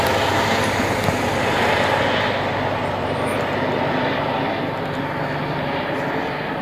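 Police helicopter flying overhead: a steady drone of rotor and engine, fading slightly in the second half.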